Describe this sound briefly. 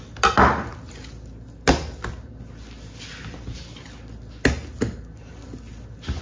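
Sticky, fruit-studded panettone dough being folded by hand on the worktop: a series of irregular slaps and knocks, in clusters, as the dough is worked against the counter.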